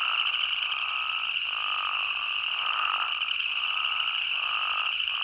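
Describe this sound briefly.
Night chorus of spadefoot toads and boreal chorus frogs calling together: a steady, high-pitched trilling chorus.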